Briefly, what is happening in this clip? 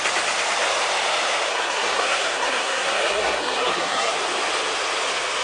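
Freight train of goods wagons rolling past close by, a steady rush of wheel and rail noise.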